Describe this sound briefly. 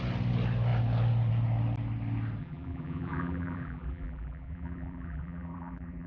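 Propeller airplane's piston engine passing close by. The drone swells.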